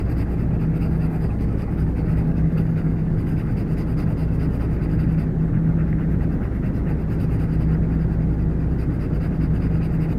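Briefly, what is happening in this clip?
Pencil shading on paper: soft, continuous scratching of graphite strokes over a low steady hum.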